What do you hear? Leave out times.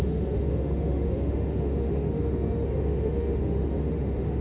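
Steady cabin noise of an Airbus A321neo in flight, heard from a window seat beside the wing: a deep, even rumble of airflow and the Pratt & Whitney PW1133G geared turbofan engines, with a steady hum.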